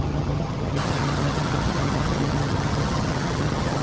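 Ocean swell surging and foaming against a rock ledge, with wind rumbling on the microphone. The hiss of the water turns suddenly brighter about a second in.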